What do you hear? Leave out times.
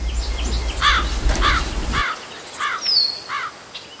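A small creature chirping.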